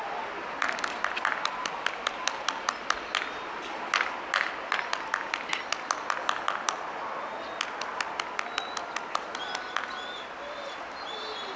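Quick, sharp clicks, about three or four a second, made by a person to call a puppy. They come in runs and thin out over the last few seconds.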